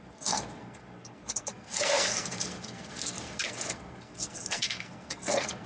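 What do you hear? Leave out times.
Clear plastic bag of expanded clay pebbles crinkling and the pebbles clattering as they are scooped out and packed into a plastic net pot by gloved hands, in irregular bursts of handling noise.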